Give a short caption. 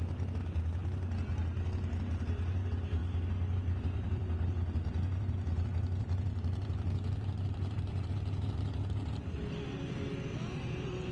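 Supercharged drag boat engine idling with a loud, steady deep drone.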